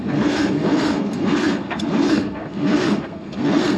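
1948 Chevy 3100's 216 inline-six cranking over on the starter in a steady, rhythmic chug, with a few sharp snaps. It is catching only every once in a while instead of firing steadily, a sign of ignition trouble at the distributor points.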